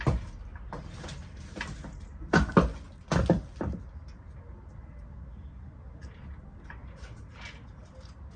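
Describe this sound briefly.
Repeated sharp knocks and thuds of old bricks being worked loose from the top of a crumbling brick wall.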